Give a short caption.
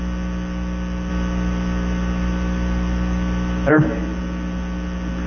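Electrical mains hum through a sound system.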